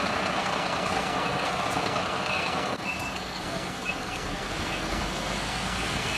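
Fire engines' heavy diesel engines running, with a few short high-pitched beeps. The sound changes abruptly about three seconds in to a lower, steadier engine rumble.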